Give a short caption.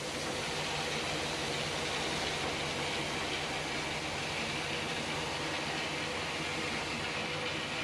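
Ford L9000 dump truck's diesel engine pulling while the truck creeps along tailgate-spreading gravel.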